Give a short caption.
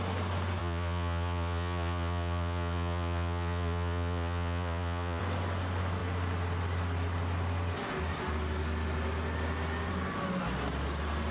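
Diesel engines of a bulldozer and a dump truck running.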